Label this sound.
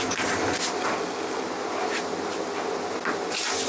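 bandsaw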